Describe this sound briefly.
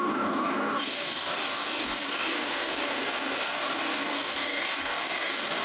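Drill press boring through plywood with a large-diameter bit: the motor runs with a steady whine.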